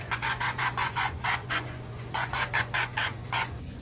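Quick rhythmic rustling strokes, about five a second, in two runs with a short pause in the middle, over a steady low hum: fabric of a long-sleeved top being pulled on and adjusted.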